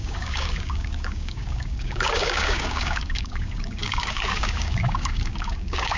as water is almost everything we are, dynamics of solid and fluid is there somewhere in between all the time
Novigrad, Croatia, 18 July 2015